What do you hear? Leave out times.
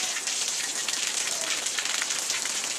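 Steady high hiss like rain on a surface.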